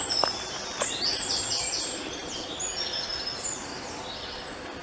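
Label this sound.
songbird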